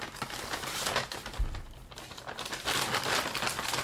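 Brown paper takeout bags rustling and crinkling as hands dig into them for french fries, quieter for a moment about two seconds in, with the loudest rustle about a second later.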